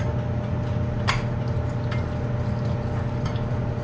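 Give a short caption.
Liquid poured from a glass measuring cup into jars packed with peaches, filling them for canning, with a few sharp clinks of glass.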